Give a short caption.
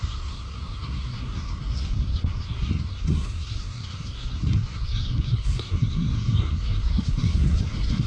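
Open-air ambience: an uneven, gusting low rumble of wind on the microphone, with faint bird chirps in the background.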